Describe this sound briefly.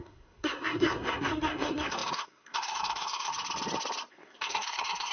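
Round file rasping notches into the spine of a 4 mm N690 stainless steel knife blade, in long runs of quick strokes broken by short pauses.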